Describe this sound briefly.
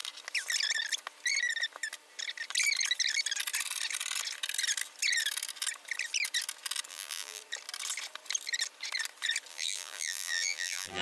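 Scissors snipping through fabric: a few scattered cuts.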